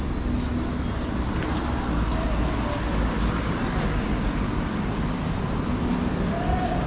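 Road traffic on a city street: a steady rumble of engines and tyres from passing cars and trucks.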